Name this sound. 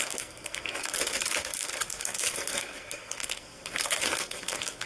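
packaging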